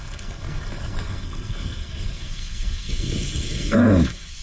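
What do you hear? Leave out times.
Meat sizzling on a hot stone slab over a wood fire.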